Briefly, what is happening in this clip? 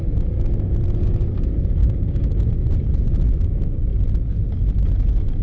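Subaru Forester 2.0XT's turbocharged flat-four engine and its tyres on a packed-snow road, heard from inside the cabin: a steady loud low rumble with scattered sharp clicks throughout.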